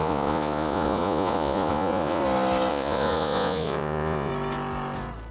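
Racing jet boat's engine running at high speed as it passes close by, its pitch dropping about three and a half seconds in and fading as the boat goes away.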